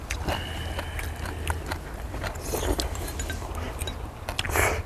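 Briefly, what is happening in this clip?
Several people chewing and eating, with forks and knives clicking and scraping against a cast-iron pot-lid griddle, over a steady low rumble.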